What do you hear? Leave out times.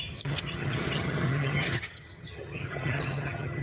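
Transformer-type soldering gun humming low and steady as it heats a joint on an aluminium transformer wire.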